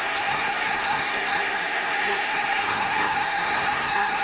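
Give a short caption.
Yamaha R1 inline-four motorcycle engine at high revs near top speed, heard from the bike itself over wind rush.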